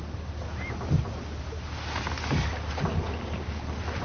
Kildonan Bay, Isle of Eigg - Two Anchors & No Wind
Recorded with a pair of DPA 4060s, an Aquarian Audio H2a hydrophone and a Sound Devices MixPre-3